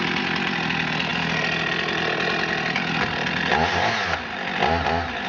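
Husqvarna 55 chainsaw's 53 cc two-stroke engine running, its pitch rising and falling twice around the middle.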